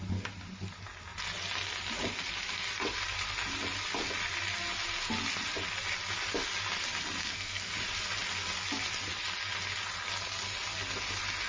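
Onions, tomatoes and whole spices frying in oil in a kadai: a steady sizzle that sets in suddenly about a second in, with the taps and scrapes of a wooden spatula stirring.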